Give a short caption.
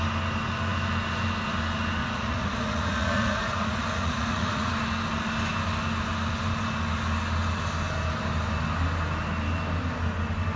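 Diesel engines of a CAT 320D RR excavator and a dump truck running steadily at work, with a constant low hum.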